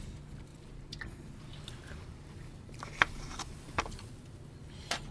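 People eating with chopsticks: quiet chewing with a few short, sharp clicks, the sharpest about two and a half seconds in, over a faint steady low hum.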